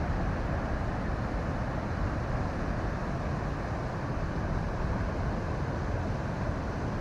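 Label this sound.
rushing water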